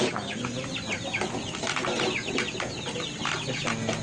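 Chickens clucking in the yard, with many short, high, falling chirps and a few sharp clicks.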